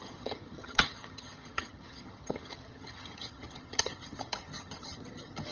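Scissors snipping through a vacuum-formed clear plastic retainer sheet, trimming the excess away from the dental model: a series of irregular, sharp snips.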